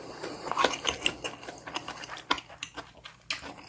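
A person chewing a mouthful of food, with quick, irregular smacks and clicks.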